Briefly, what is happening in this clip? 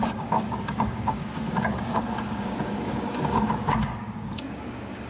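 Light metal clicks and clinks as pliers work the pins of a forklift's control-lever linkage loose, over a steady low hum.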